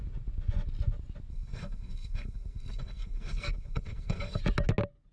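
Polar bear sniffing and breathing right at the microphone, with knocks and scrapes as its nose and paw bump the metal stair steps and the camera. A cluster of loud knocks comes about four and a half seconds in, then the sound cuts off suddenly.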